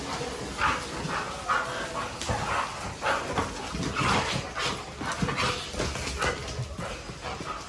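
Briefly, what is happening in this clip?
A Doberman and a black-and-white dog play-fighting: many short, irregular dog noises and scuffling, with no steady rhythm.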